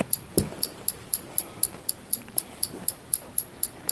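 Alarm clock ticking steadily, about four sharp, high ticks a second, with a faint knock or two near the start.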